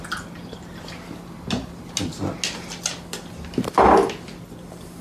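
A glass bottle and small plastic cups handled on a kitchen worktop: scattered light knocks and clicks, with one louder knock about three and a half seconds in.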